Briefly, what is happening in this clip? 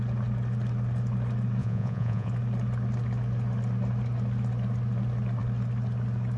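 Pot of bean sprout kimchi soup boiling, with faint bubbling and crackling over a loud, steady low hum.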